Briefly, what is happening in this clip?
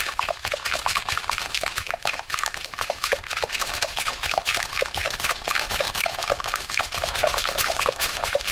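Whipping cream beaten by hand with a wire balloon whisk in a glass bowl: fast, continuous wet sloshing strokes, the wires ticking against the glass, as the liquid cream thickens toward soft peaks.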